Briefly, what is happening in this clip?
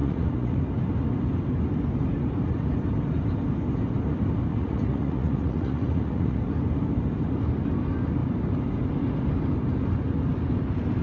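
Steady low rumble of an Airbus A320 cabin in flight, from a seat over the wing: its two IAE V2500 turbofan engines and the airflow over the fuselage.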